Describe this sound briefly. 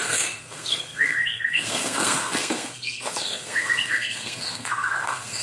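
Plastic bubble wrap crinkling and rustling as it is pulled off a cardboard box, in many short sharp crackles.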